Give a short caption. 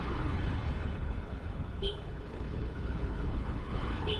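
Motorcycle engine running at low speed in street traffic, a steady low rumble, with short high-pitched two-wheeler-style horn beeps.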